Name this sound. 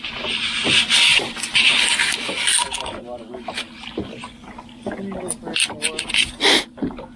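fishing reel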